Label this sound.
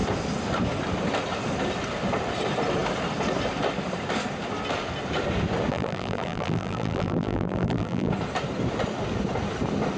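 train coaches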